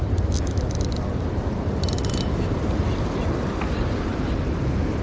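Steady wind rumbling on the microphone over the sea, with two brief runs of fast clicking about half a second in and again near the middle.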